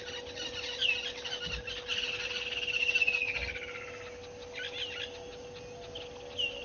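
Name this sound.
bird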